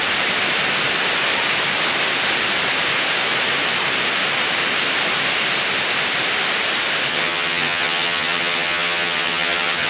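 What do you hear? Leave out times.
Steady, loud hiss like white noise, unchanging throughout, with no clear sound of the wheel or the hands on the clay standing out from it.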